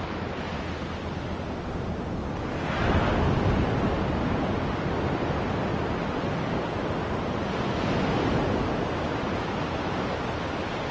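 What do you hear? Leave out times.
Ocean surf: small waves breaking and foamy wash running up over the sand, a continuous rushing that swells and ebbs with each wave.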